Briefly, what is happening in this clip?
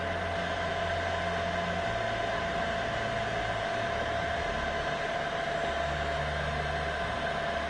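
A small electric blower whirring steadily.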